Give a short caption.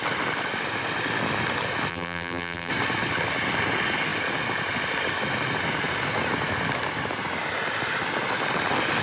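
Motorized rail skate, a small engine-driven rail trolley, running along the track.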